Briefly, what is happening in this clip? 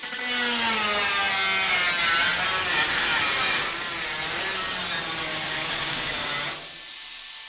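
Cordless DeWalt 20V angle grinder with a 4½-inch cut-off wheel cutting through sheet steel: a loud hiss with a whine whose pitch wavers as the wheel bites into the metal.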